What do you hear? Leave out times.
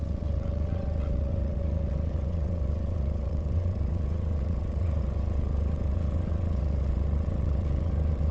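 A steady low motor drone holding several fixed tones, from an unseen engine.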